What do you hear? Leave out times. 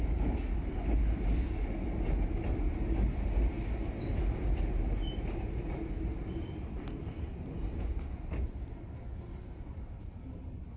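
Two-car Iyo Railway Series 610 electric train pulling into a station platform under a concrete roof.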